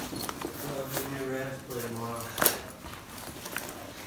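A man's voice, low and indistinct, while a fabric equipment bag is handled and folded, with one sharp click about two and a half seconds in.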